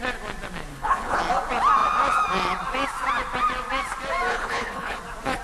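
A voice in quick, high, rising-and-falling glides from about half a second in, a repentista's embolada vocal from a recording.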